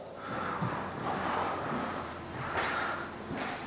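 Footsteps on a bare concrete subfloor with rustling handling noise from a handheld camera as it is carried through empty rooms, a few soft knocks standing out.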